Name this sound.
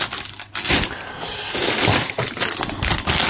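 plastic bag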